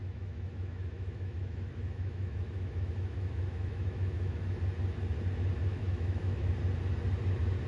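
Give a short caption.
Low, steady diesel rumble of a KiHa 183 diesel railcar set running slowly toward the platform. It grows gradually louder as the train approaches.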